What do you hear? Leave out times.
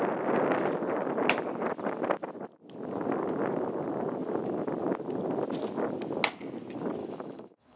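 Wind buffeting the camera microphone outdoors.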